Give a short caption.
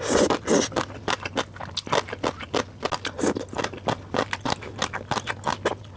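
Close-miked eating of snail rice noodles: wet slurping of noodle strands and chewing, a dense run of clicks and smacks with several longer slurps.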